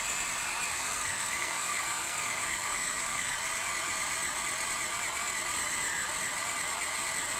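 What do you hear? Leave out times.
Small electric motor in a homemade gramophone-style box, starting the moment the power wires are connected and running loud and steady.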